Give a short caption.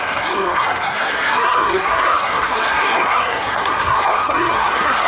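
Crowd of spectators in stadium bleachers, many voices chattering and calling out over one another with no single clear speaker.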